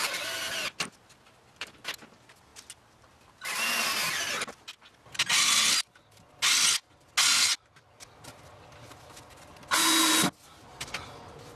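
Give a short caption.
Cordless drill driving screws.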